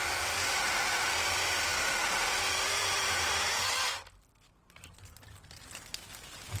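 Battery-powered mini chainsaw running steadily as it cuts into a small green-wood stump, stopping abruptly about three and a half seconds in. Afterwards there is light crackling of twigs and brush as the cut piece is pulled away.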